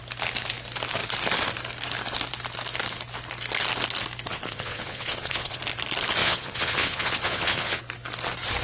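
Clear plastic bag crinkling and rustling steadily, with small irregular crackles, as plastic model-kit sprues are handled and bagged. A steady low hum runs underneath.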